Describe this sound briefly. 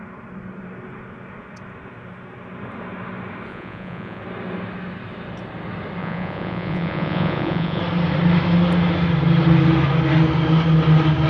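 A formation of four PZL M28 Bryza twin-turboprop aircraft flying overhead.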